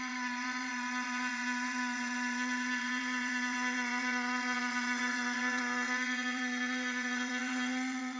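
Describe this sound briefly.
Dremel oscillating multi-tool running steadily as its blade cuts through a plexiglass aircraft canopy, the plastic melting at the cut. It gives a high, even whine.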